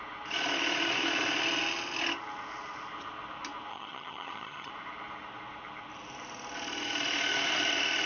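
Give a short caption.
Laguna Revo 12/16 wood lathe running steadily while a square-ended scraper cuts a stepped recess into the face of a spinning wooden disc.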